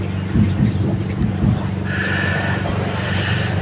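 A steady low hum with a faint, drawn-out animal call about halfway through, lasting about a second and a half.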